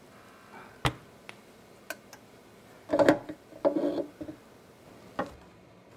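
Clicks and metallic clattering as the metal bread pan of a Zojirushi mini bread machine is handled by its wire handle and lifted out, with the loudest clatter in two bursts about midway.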